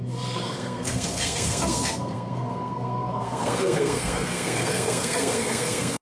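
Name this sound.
shower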